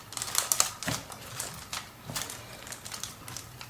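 Light crackling and rustling as a hand presses a crisp wafer sheet down into a paper-lined box, denser in the first second and fainter after.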